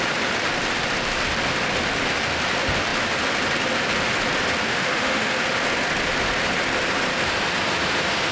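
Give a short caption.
Heavy rain pouring steadily onto wet pavement and grass, with water splashing on a flooded road surface.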